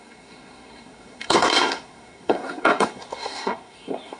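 A phone charger's plastic shell and circuit board being handled as it is taken apart: a burst of hard clattering and clinking about one and a half seconds in, then a few sharper clicks and short rattles.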